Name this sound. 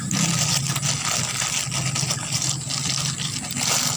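plastic bag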